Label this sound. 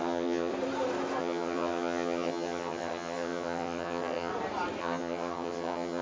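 boat engine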